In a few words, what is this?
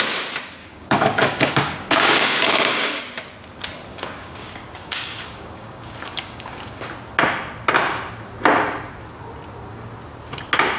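ratchet wrench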